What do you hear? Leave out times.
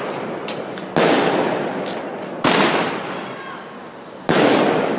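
Aerial fireworks bursting overhead.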